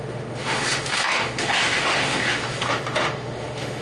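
Long latex modelling balloons being squeezed and handled as air is let out of the tip: a cluster of short, irregular rubbing noises over a couple of seconds.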